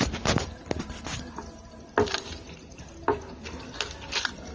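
Foam-bead slime being dug out of a small plastic tub by hand: a string of separate sharp clicks and pops at irregular intervals as the fingers squeeze through the beads.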